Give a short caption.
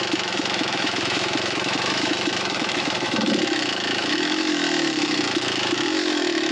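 Kawasaki KDX200 two-stroke single-cylinder dirt bike engine under way on the trail, pitch rising and falling with the throttle.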